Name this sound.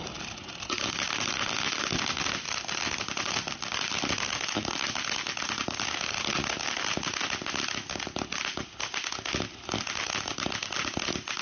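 firework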